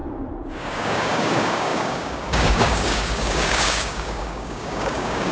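Ocean waves washing onto a sandy beach: a steady rush of surf that swells twice and fades out near the end.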